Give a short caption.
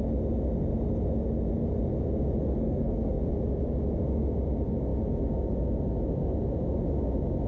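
Airbus A320neo cabin noise beside the wing during the climb after takeoff: a steady low roar from the Pratt & Whitney PW1100G geared turbofan engines and the airflow, with a thin steady hum above it.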